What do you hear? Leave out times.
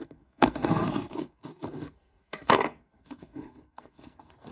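Hands rubbing and scraping over a cardboard shipping box as it is turned and handled.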